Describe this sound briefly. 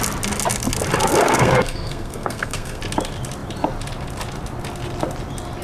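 Knives chopping raw meat on wooden cutting boards.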